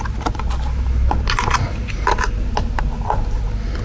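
Small screwdriver prying at the plastic clips and locking tab of a car's fuse box cover: a string of irregular small clicks and taps, the sharpest ones about one and a half seconds in, just past three seconds and near the end.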